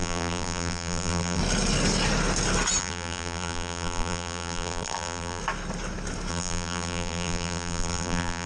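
56 HP Kubota tractor's diesel engine running steadily while it powers the Fransgård log winch pulling a log in. Its low note eases slightly about halfway through. A few sharp metallic clinks of chain sound around the middle.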